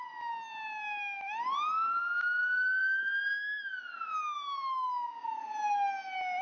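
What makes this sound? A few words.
fire engine siren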